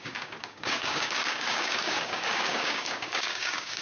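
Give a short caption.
Paper packing material rustling and crinkling as it is handled and pulled apart.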